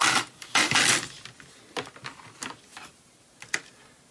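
Rigid clear plastic clamshell packaging crackling and snapping as it is handled and pried open, in two loud bursts within the first second and a half. Scattered light clicks and taps follow.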